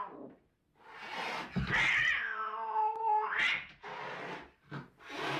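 White cat hissing and yowling at its own reflection in a mirror: a string of sharp hisses, with one drawn-out yowl near the middle.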